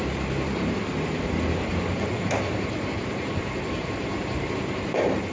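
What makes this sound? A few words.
skateboard deck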